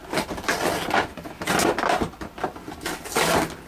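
A toy box of cardboard and clear plastic being pulled open by hand: irregular crinkling and rustling, with louder crackles about two seconds in and again after three seconds.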